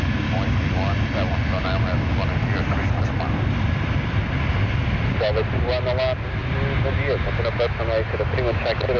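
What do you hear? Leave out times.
Jet airliner engines running loud and steady at close range, a continuous low-heavy noise with no break.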